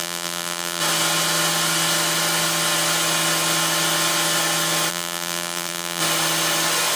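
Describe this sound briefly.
CNC router spindle milling carbon fiber sheet, with a dust-extraction vacuum running at the bit: a steady low hum over an even hiss.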